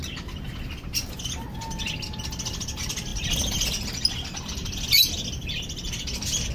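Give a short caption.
Aviary of small parrots, lovebirds among them, chirping and twittering continuously.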